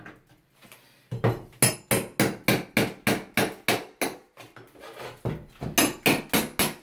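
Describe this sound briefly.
Old ceramic wall tiles and crumbling plaster being broken and pulled off a shower wall: irregular cracks, scrapes and crunches of falling debris.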